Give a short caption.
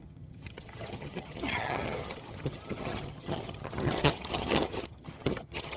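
Handling noises at a van's open rear doors: the quilted foil window insulation rustling as it is moved aside, sharp clicks and knocks of latches and fittings, and a sliding bike tray being pulled out, with footsteps in snow.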